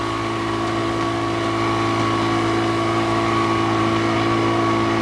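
A steady engine drone at a constant pitch.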